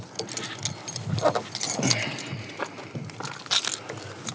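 Scattered crunching and clicking as a truck's door is unlatched and swung open, with keys jingling; the sharpest click comes near the end.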